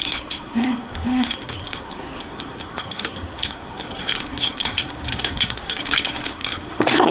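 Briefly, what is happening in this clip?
Split ring pliers and a steel treble hook clicking as a split ring is opened and the hook fitted to the lure's eye: irregular light metal clicks and ticks.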